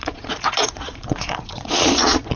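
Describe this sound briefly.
Close-miked eating of spicy bibim noodles with yeolmu kimchi: steady wet chewing and crunching.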